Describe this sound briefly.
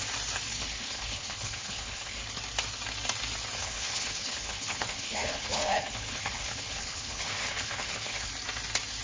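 Bok choy pan-searing in a hot skillet with a steady sizzle, with occasional light clicks of metal tongs turning the pieces.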